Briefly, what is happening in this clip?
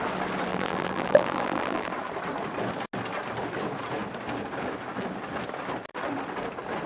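Rock crusher at work in an underground mine: a steady, noisy rattle of rock being broken, with three short, sharp pings standing out above it.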